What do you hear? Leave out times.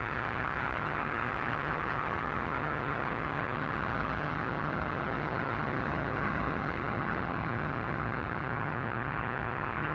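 Boeing 787's General Electric GEnx jet engines at takeoff thrust during the takeoff roll.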